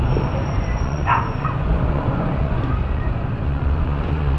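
Steady roadside traffic rumble. A thin high whistle-like tone sounds for about a second and a half near the start, and a brief pitched sound comes about a second in.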